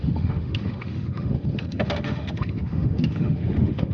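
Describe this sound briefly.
Wind buffeting the microphone over open sea: a steady, uneven low rumble, with scattered small clicks and splashes as a handline and fish are pulled in over the side of the boat.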